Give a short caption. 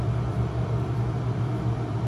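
Steady low mechanical hum of a small motor, with an even hiss above it, running unchanged throughout.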